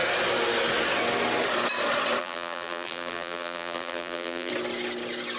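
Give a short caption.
Horizontal metal-cutting band saw, driven by a treadmill DC motor, sawing through a 3/4-inch 1018 steel bar: a loud, steady rasping hiss with a few sharp ticks.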